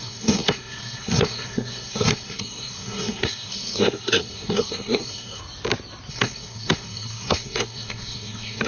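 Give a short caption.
A kitchen knife dicing a cucumber, the blade knocking down on the surface beneath in sharp, irregular chops: about eight loud knocks with softer ones in between.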